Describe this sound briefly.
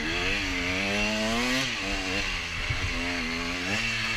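KTM 250 EXC two-stroke dirt-bike engine, heard close up from an onboard camera, revving up and dropping back again and again as the rider works the throttle through the gears.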